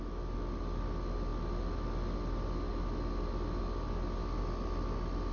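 Outdoor unit of a 2011 Arcoaire R-410A heat pump running: steady compressor hum and condenser fan noise with a constant higher whine above it.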